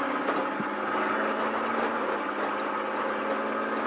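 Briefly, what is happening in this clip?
Ford off-road race truck's engine pulling the truck away and up to speed, heard from inside the cab as a steady engine note.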